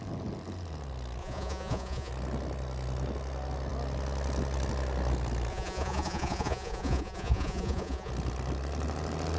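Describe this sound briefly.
Farm-stock tractor engines at a tractor pull. First a John Deere runs hard with a fast, even pulsing beat while pulling the weight-transfer sled.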